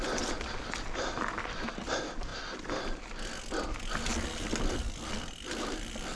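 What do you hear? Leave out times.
A mountain-bike rider breathing hard, in repeated heavy breaths, while pedalling uphill. The bike rattles over the dirt forest trail underneath.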